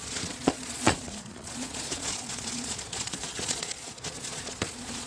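Thin plastic bag packaging crinkling as it is cut open with scissors and pulled off by hand, with a couple of sharp clicks about half a second in.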